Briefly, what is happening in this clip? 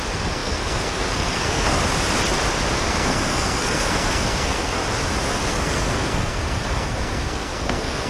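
Whitewater rapids rushing and breaking around a canoe running a river at medium to high flow.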